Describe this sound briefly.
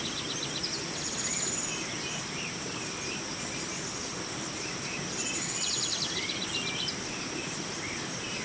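Forest ambience: a steady high-pitched insect drone.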